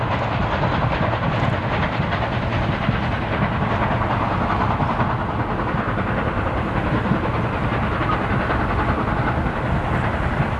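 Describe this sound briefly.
A passenger train hauled by the LV-class steam locomotive LV-0522 runs past, its coaches' wheels clattering over the rail joints under a steady steam rush as it draws away.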